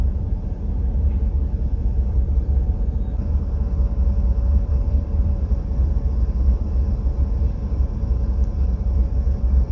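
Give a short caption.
Steady low rumble of an idling vehicle engine, heard from inside the cab.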